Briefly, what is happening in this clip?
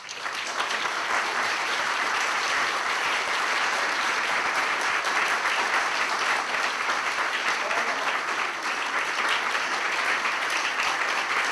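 A room audience applauding.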